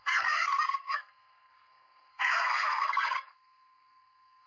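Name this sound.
turkey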